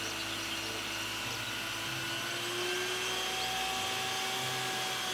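Isuzu water tanker truck with its pump driving the roof water cannon: a steady, loud rushing noise with a constant whine over a low hum. The whine dips slightly near the end.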